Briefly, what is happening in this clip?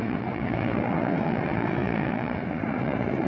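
Military helicopter's rotor and engine running steadily and loud, a continuous rush with a hum of several low steady tones underneath.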